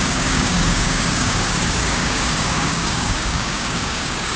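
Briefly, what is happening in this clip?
Heavy rain pouring down, a steady hiss of rain on the street, with a faint low engine hum from passing traffic underneath at times.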